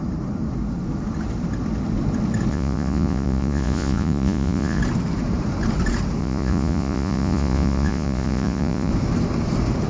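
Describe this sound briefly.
Cabin noise of a Boeing 737-200 on final approach with flaps extended: a steady, deep rumble of its Pratt & Whitney JT8D turbofans and the airflow over the airframe.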